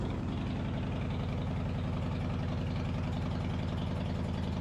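A bagger motorcycle's engine running steadily at low rpm on a chassis dyno, held at a constant speed while it is tuned for the low-rpm cells of its fuel map.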